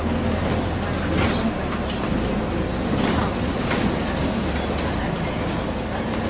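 Bus under way, heard from inside the passenger saloon: a steady low drone from the engine and electric cooling fans, over road noise.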